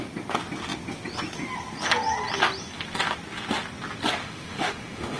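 Footsteps on a dirt floor, irregular soft steps about every half second, with a few short bird chirps in the background.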